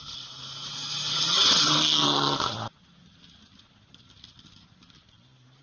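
Rally car approaching at speed on a gravel stage, its engine at full throttle and its tyres hissing on the gravel, growing louder until the sound cuts off abruptly about three seconds in.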